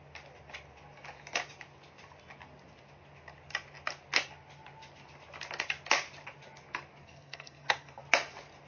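Hard plastic clicking as a plastic transforming-robot toy figure is handled in its clear plastic packaging tray: irregular sharp clicks and snaps, with a quick cluster about five and a half seconds in.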